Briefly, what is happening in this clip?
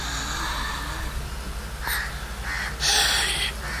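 A young boy yawning while rubbing his eyes: drawn-out, breathy inhales and exhales.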